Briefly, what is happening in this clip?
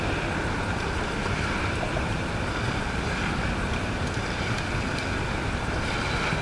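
Steady outdoor background noise.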